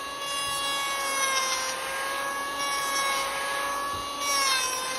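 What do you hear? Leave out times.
Electric hand planer running and making repeated passes along a square spruce oar shaft to taper it, each cut adding a rasping burst over the motor's steady whine, which sags slightly under load.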